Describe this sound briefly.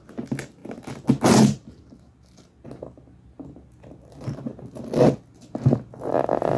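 Ice hockey skate laces being pulled and tightened by hand: irregular rustles, scrapes and clicks of lace against the eyelets and boot.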